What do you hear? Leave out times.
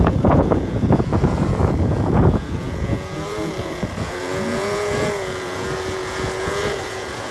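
Desert Aircraft DA-70 twin-cylinder two-stroke gasoline engine of a Flex Innovations Mamba 70 aerobatic RC plane hovering on its propeller, its note rising and falling as the throttle is worked to hold the hover.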